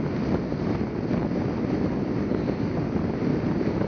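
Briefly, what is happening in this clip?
Steady wind rushing over the microphone of a bike-mounted camera speeding downhill, with a few faint high clicks now and then.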